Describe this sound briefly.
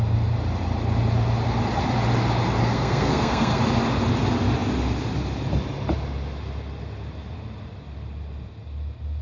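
KiHa 54 diesel railcar idling at the platform with a steady low hum.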